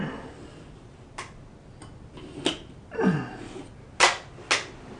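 A metal pancake electrical box being pushed and worked into a hole in a drywall ceiling: a few sharp light clicks, two of them about half a second apart near the end, with soft scraping in between.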